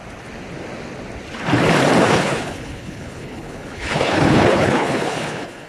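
Small waves breaking and washing up a sandy beach: two surges of surf, the second a couple of seconds after the first, over a steady wash of sea. The sound fades out near the end.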